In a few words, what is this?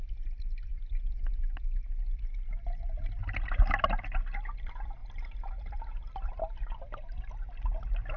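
water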